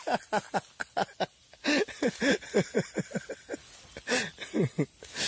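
Men talking casually, the words not clear, over a steady high drone of forest insects.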